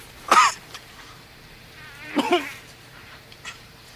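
A man groaning twice: a short cry about half a second in, then a longer wavering groan a couple of seconds later.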